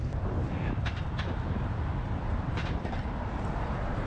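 Wind rushing over the microphone of a camera on a moving bicycle, mixed with road noise. There are a few short, sharp ticks or rattles about a second in and again near three seconds.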